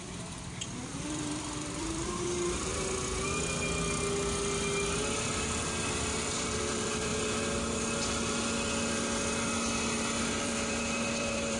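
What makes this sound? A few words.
truck engine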